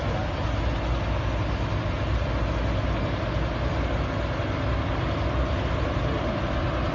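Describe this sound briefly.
Several MAN heavy-haulage tractor units pulling a long, heavy load at crawling speed, their diesel engines running steadily with a deep low rumble that grows slowly louder as the convoy approaches.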